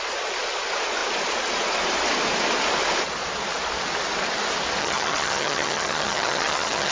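Rushing water of a river running high, tumbling over rocks as a steady hiss that shifts slightly in tone a little over two and a half seconds in.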